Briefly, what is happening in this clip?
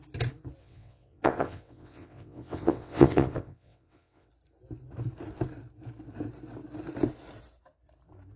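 Clear plastic shrink-wrap being torn and crumpled off a cardboard model-kit box, with a handful of louder rips among irregular crinkling, while the cardboard box is handled and opened.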